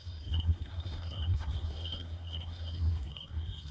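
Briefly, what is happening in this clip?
Outdoor ambience.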